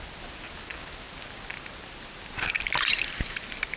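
Brief burst of small water splashes and crackles close to the microphone about three seconds in, followed by a single dull knock. Otherwise faint.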